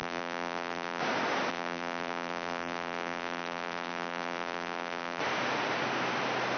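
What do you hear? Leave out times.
Ocean surf breaking, heard as a continuous, even wash of noise with no single wave standing out.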